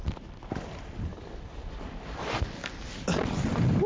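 Snow crunching and scraping close to the microphone, with scattered soft thumps and a brief louder scrape about three seconds in.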